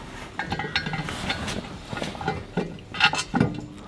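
Metal clinking and clanking as a car's exhaust pipe is worked into place on its underside, in irregular clusters of sharp ringing knocks, loudest about three seconds in.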